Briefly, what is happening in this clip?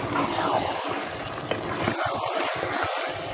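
Mutton, tomatoes and spices sizzling and squelching in a pressure-cooker pot as they are stirred with a spatula.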